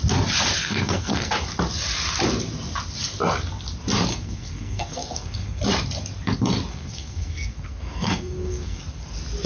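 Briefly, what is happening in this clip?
Irregular wet clicks, slaps and squelches as a newborn calf, slick with birth fluids, is rubbed and handled and slips about on the wet ground.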